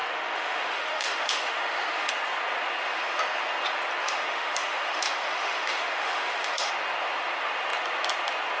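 Scattered light clicks and taps, about a dozen, from hands handling a laptop's battery, cable connector and internal parts, over a steady background hiss.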